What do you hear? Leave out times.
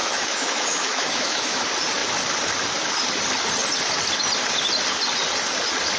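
A steady, even hiss like running water, with a few faint, short high scratchy sounds now and then.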